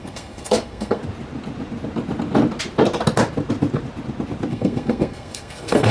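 Scattered light clicks and taps as the plastic and metal cover parts of an xTool P2 laser cutter are handled and worked loose. There is a sharp click about half a second in and a cluster of knocks around two and a half seconds in.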